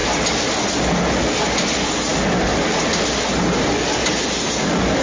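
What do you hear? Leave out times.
Rotary pre-made-pouch packaging machine running while it fills pouches with rice cakes.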